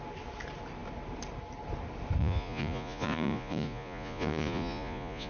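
Light clicks and knocks of plastic icing tubes and their caps being handled and set down on a table. There is a dull thump about two seconds in and the sharpest click a little after three seconds.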